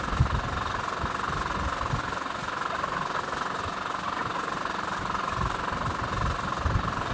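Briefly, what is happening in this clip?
Class 66 diesel locomotive running under power as it hauls a rake of coaches past, its engine mixed with wheel and rail noise.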